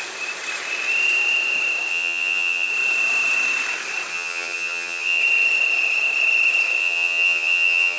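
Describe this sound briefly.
Many protest whistles blown at once, merging into one steady high-pitched tone that barely breaks.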